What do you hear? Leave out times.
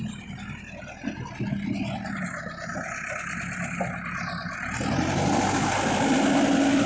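JCB 3DX backhoe loader's diesel engine running under load as the machine drives over muddy ground.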